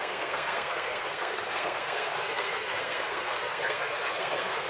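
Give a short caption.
Steady rushing of river rapids: fast water running over rocks in an even, unbroken hiss.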